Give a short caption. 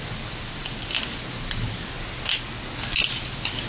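Scissors snipping paper in short, separate cuts, with uneven pauses between them, as embossed stripes are cut out of the paper.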